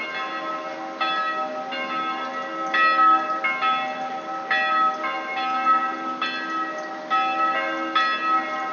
Faistenoy, Oy-Mittelberg, Deutschland - church bells and melt water in the village
TASCAM DR-100mkII with integrated Mics
21 October 2014, 08:43